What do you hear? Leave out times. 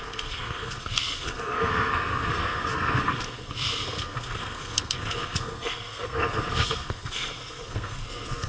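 Mountain bike riding downhill over a loose stony gravel track: tyres crunching over stones and the bike clattering and rattling, with a low rumble of vibration on the helmet-mounted action camera.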